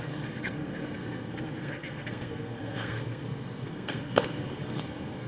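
Ballpoint pen scratching faintly on paper as a word is written and underlined, with one sharp click about three-quarters of the way through.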